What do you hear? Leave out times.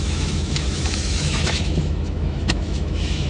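Paper template sticker being peeled and pressed against a car dashboard: paper rustling and crinkling in two spells, with a few sharp clicks and taps, over a steady low hum.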